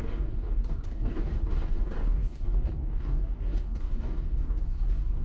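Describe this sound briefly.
Cabin noise of an electric minibus rolling slowly over cobblestones: a steady low rumble from the tyres on the stones, with constant small rattles and clicks.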